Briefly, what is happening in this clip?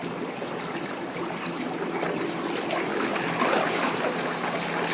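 Water trickling and splashing.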